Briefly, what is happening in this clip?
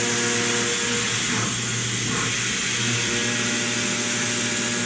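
CNC milling machine spindle running an end mill through a metal block in a roughing cut.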